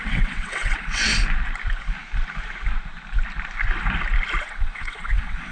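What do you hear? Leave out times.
Shallow rock-pool water sloshing and lapping around a camera held at the surface.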